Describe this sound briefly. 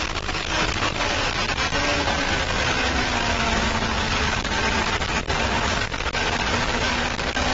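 Motorcycle engine under load at speed on a race track, heard from an onboard camera. Its pitch rises as it accelerates.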